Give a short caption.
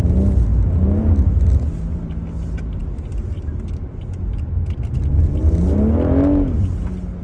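BMW M140i's turbocharged 3.0-litre straight-six revving up hard and falling back again several times, over a steady low rumble.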